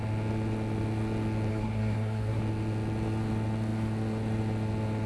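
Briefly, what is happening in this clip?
HobbyZone Champ micro RC plane's electric motor and propeller running in flight, heard from a camera mounted on the plane as a loud, steady hum.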